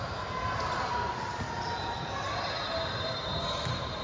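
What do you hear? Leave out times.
Echoing gym ambience: spectators' chatter and general hall noise.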